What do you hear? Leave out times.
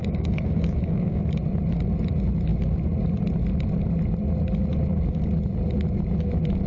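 Steady wind buffeting on the microphone of a camera mounted beside a mountain bike's front wheel, over the hum of its knobby tyre rolling on asphalt.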